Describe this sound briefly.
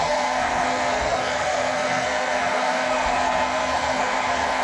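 Handheld hair dryer running steadily, a rush of air over a steady motor hum, used to blow poured acrylic paint around.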